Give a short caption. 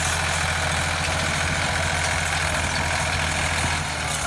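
Ford 4000 tractor's three-cylinder engine running steadily while it pulls a disc harrow through ploughed soil.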